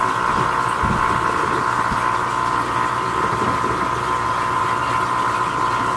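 Aquarium filter running: a steady hum and hiss of water moving through the tank's pump, with faint irregular bubbling.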